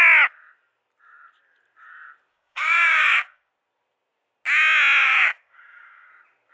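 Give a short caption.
Rook fledgling begging for food.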